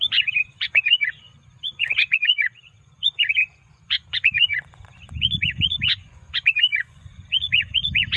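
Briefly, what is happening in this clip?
Sooty-headed bulbul (kutilang) calling noisily.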